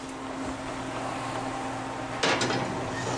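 A wall oven being opened and a dish slid onto its metal rack: one sharp clunk about two-thirds of the way through, over a low steady hum.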